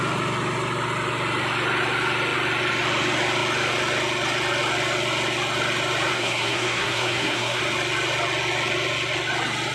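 KD 500 WG mini rice mill running steadily while milling rice, a constant machine hum with a rushing noise on top.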